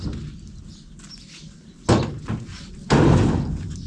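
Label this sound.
thud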